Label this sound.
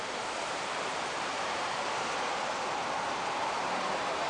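traffic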